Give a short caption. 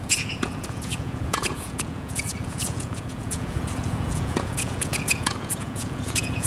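Tennis ball struck by rackets in a net volley drill.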